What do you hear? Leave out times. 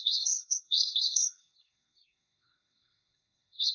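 Cinereous tit (gelatik batu) singing.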